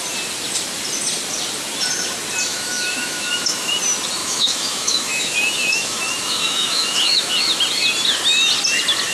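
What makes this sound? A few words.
bird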